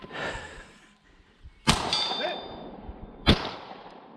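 Three shots from a Beretta LTT 9mm pistol, about a second and a half apart. The first and last are each followed by the brief ring of a steel target being hit.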